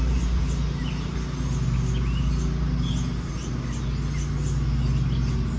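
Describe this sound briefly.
Outdoor garden ambience: wild birds chirping in short, scattered calls over a steady low hum.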